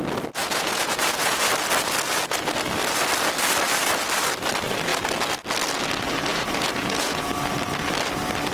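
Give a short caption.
Freshly rebuilt 1975 Mercury 1500 inline-six two-stroke outboard running hard, pushing the boat at high speed, with wind buffeting the microphone.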